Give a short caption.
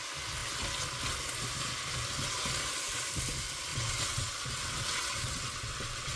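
Vegetables frying in oil in a stainless pot.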